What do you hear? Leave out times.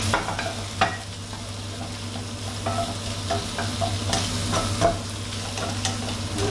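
Shrimp and chopped garlic sizzling in hot oil in a non-stick wok over high heat, with a wooden spatula scraping and tapping the pan as they are stirred.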